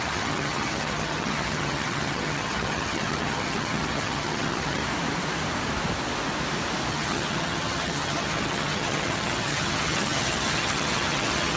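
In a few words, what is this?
dam spillway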